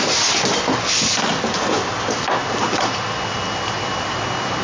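Gloved hands handling hoses and plastic parts in a car's engine bay: rustling and scraping, then two short sharp clicks about two and a half and three seconds in.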